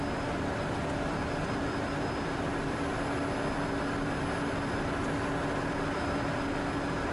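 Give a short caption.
Cessna Citation M2's twin Williams FJ44 turbofans at takeoff power, heard inside the cockpit.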